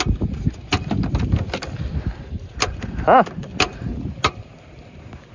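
Five sharp clicks at uneven intervals from a Ford Escape that will not start on a jump pack: the engine does not crank or run. The owners suspect the car, and its starter, are frozen.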